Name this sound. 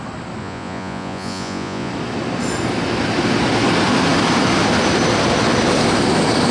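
train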